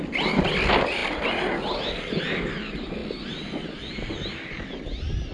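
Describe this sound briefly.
Brushless electric motor of a 1/10-scale ARRMA Siren 6S RC truck whining up and down in quick repeated swoops as the throttle is worked on snow.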